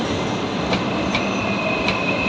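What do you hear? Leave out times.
Trenord Caravaggio double-deck electric train running slowly past along the platform track.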